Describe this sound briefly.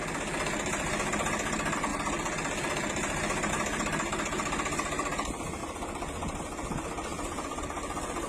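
Tractor engine running steadily with a deep rumble.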